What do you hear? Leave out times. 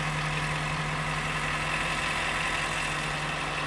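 CFR Marfă LDH diesel-hydraulic shunting locomotive running steadily as it moves slowly past at close range, its engine a low, even drone.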